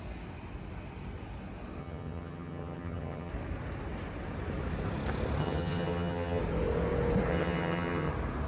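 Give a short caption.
Road traffic on a busy city street.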